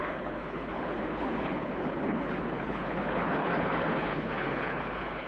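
A motor vehicle running, a steady rushing engine and road noise that swells a little past the middle.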